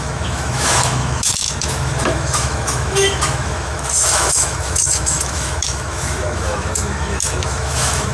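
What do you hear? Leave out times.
Eating crab and shrimp by hand: crab and shrimp shells cracking and snapping, with chewing and sucking of the meat from the shells, heard as scattered sharp clicks. A steady low hum runs underneath.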